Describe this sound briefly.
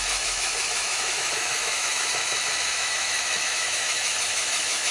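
Handheld drill turning a paddle mixer at a slow, steady speed in a bucket of thinned water-based epoxy primer, a steady motor hum with the churn of the paddle.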